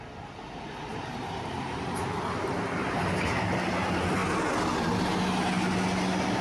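Mercedes-Benz articulated city bus driving past close by: its engine and tyre noise build steadily and are loudest in the second half.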